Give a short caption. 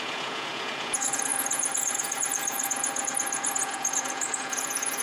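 Milling machine spindle turning a 7/16-inch twist drill.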